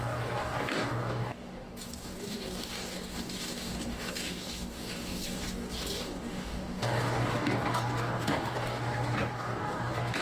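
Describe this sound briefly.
A commercial planetary stand mixer runs with its flat beater churning a thick cream-cheese mixture in a steel bowl, its motor humming steadily.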